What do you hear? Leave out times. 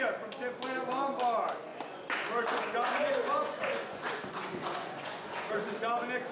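Men's voices talking and calling out.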